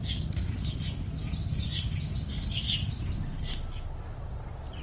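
Birds chirping in many short calls over a steady low rumble, with a few sharp clicks; the chirping thins out near the end.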